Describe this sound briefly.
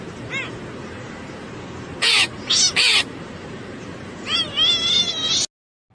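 A crow cawing and a cat meowing at it.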